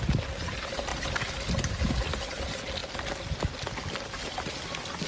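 Water running and trickling in a small irrigation channel, with occasional footsteps on a concrete path.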